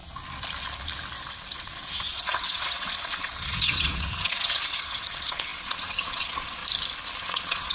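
Moong dal nuggets sizzling and crackling in hot oil as raw ones are dropped in by hand for the next batch of deep-frying. The sizzle picks up about half a second in and grows louder a couple of seconds later.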